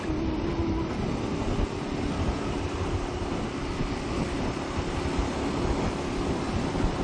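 Wind rushing over the microphone with a 2016 Ducati Monster 1200 R's L-twin engine running underneath at a steady cruise.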